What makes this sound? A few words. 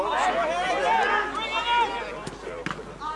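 shouting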